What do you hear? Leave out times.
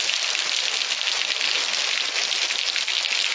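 Steady rain falling, an even hiss that keeps on without pause.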